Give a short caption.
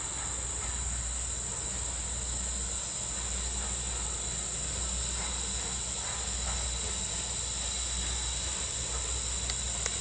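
Insects droning steadily in a high, unbroken pitch, over a low steady rumble from a slowly approaching steam locomotive.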